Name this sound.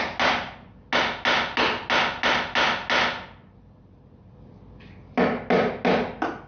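hammer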